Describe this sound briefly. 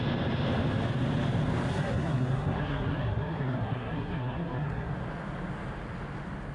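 Boeing 747-400 jet engines climbing out overhead: a loud, steady rumble with whining tones that slowly fall in pitch as the jet passes and moves away.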